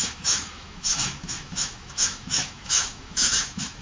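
Marker pen writing letters on a flip chart: a run of short, faint strokes, about three a second.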